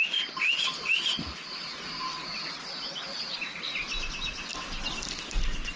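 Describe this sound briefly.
Small songbirds chirping and singing.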